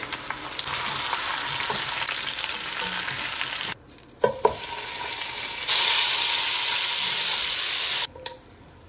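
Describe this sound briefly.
Chicken thighs sizzling loudly as they sear in hot oil in an enamelled pot.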